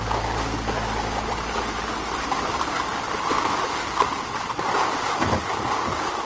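Flowing water rushing and splashing along a narrow ride channel as a small ride boat floats down it, a steady rush with a couple of brief knocks about two thirds of the way through.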